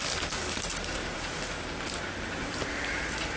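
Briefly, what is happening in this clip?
Clear plastic packaging of bedsheet sets crinkling and rustling as the packs are handled and flipped over, with irregular sharp crackles.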